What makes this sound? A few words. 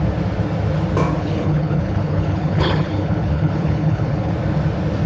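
utensils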